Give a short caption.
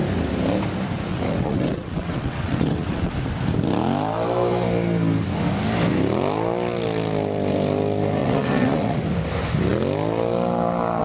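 ATV engine revving hard again and again.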